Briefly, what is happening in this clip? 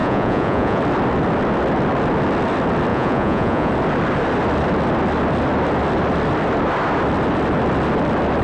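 Slow Stick RC plane's electric motor and propeller heard through its onboard camera's microphone: a loud, steady, distorted rush of noise with a low hum beneath, unchanging throughout.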